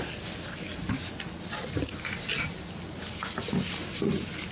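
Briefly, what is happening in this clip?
Plastic-gloved hands working a raw whole chicken on a plastic cutting board: soft squelches of skin and flesh and glove crinkle.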